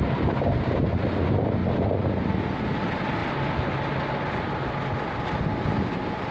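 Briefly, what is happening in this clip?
Air rushing over the microphone of a hang glider in flight: a steady windy rush with a faint steady whistle through it, swelling louder in gusts a few times.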